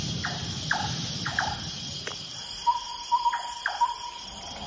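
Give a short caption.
Night insect chorus with a steady high cricket trill.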